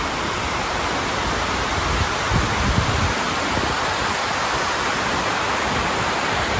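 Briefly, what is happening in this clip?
Steady rush of falling water from the 9/11 Memorial reflecting pool's waterfalls cascading down its walls.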